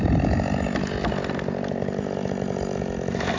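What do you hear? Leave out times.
Gas chainsaw felling a tree trunk. The engine runs at high revs and bogs down again and again as the chain bites into the wood, recovering each time.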